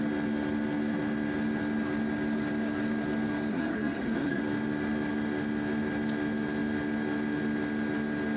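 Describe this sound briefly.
Boeing 757 jet engines at climb power just after takeoff, heard from inside the cabin: a loud, steady drone with a couple of low, steady tones running through it.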